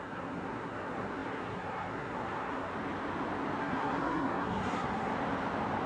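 Two CN GE ET44AC Tier 4 diesel locomotives approaching at track speed: a steady engine rumble that grows gradually louder as the train nears.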